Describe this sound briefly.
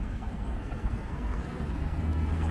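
Road traffic: a city bus pulling away close by and cars driving past.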